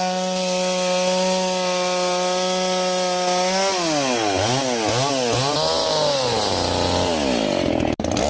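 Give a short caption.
Chainsaw cutting into the crown of a felled coconut palm. The engine speed rises and falls again and again as the chain bites into the fibrous stem and eases off, with a few steadier stretches at full speed.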